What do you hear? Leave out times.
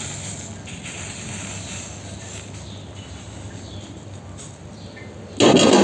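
Metal-on-metal clanking from a steel ladle and a steel plate lid on a multi-cavity pitha pan as rice batter is ladled into the cups and the pan is covered.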